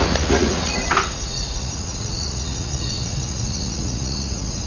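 Brief rustling movement in the first second, then a steady high insect chorus of crickets trilling, pulsing about twice a second.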